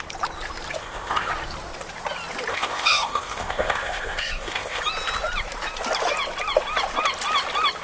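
Birds calling: many short chirps, and from about six seconds in a steady series of repeated notes, about three a second, over a low rumble.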